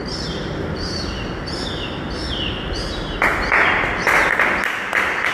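A man mimicking kittens: a run of about half a dozen short, high, falling mews. About halfway through, scattered hand claps from the audience break in.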